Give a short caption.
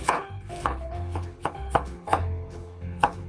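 Kitchen knife dicing an onion on a wooden cutting board.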